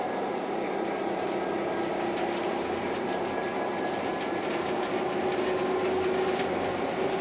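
Diesel locomotive running and moving off slowly under throttle, heard from inside its cab: a steady mechanical rumble with a sustained tone that slowly rises in pitch as it gathers speed, and a few sharp clicks near the end.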